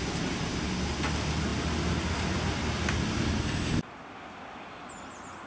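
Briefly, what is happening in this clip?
City street traffic noise: a steady rumble of passing cars.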